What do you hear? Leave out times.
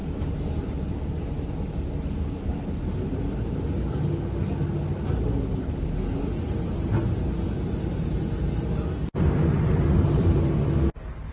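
City transit buses running and pulling away past a covered platform, a steady low engine drone with engine pitch rising and falling as they accelerate. The sound changes abruptly several times, one pass after another.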